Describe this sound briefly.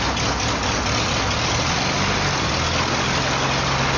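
Van's RV-8 light aircraft's piston engine and propeller running at low power.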